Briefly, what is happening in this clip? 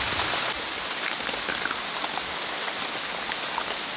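Steady rain falling, with scattered drop ticks.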